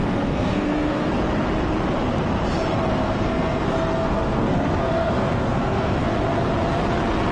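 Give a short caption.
Electric metro train running, heard from inside the passenger car: steady rumble and rail noise with a motor whine that climbs slowly in pitch.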